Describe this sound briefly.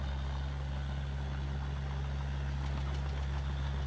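Small Komatsu crawler bulldozer's diesel engine running steadily under load as the dozer pushes soil with its blade.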